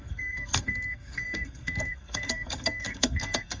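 A 1998 Honda Passport's warning chime beeping repeatedly with a short high tone, about two beeps a second, as it does with the key left in the ignition. Scattered light clicks and rattles come from the key and ignition lock being worked.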